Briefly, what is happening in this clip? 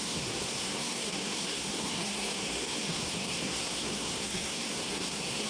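Water pouring over a low weir in a steady, unbroken rush.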